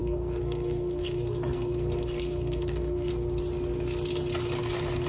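A steady, even hum with a constant tone, under faint, scattered soft crinkles and squishes of raw ground beef being squeezed out of plastic chub packaging into a metal pot.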